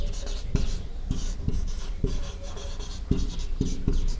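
Marker pen writing on a whiteboard: a quick, irregular run of short strokes and squeaks of the tip as words are written out.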